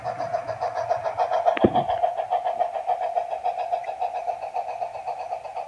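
HO scale model freight train rolling past close by: a steady motor hum with a fast, even clicking of wheels on the track, and a single knock about one and a half seconds in.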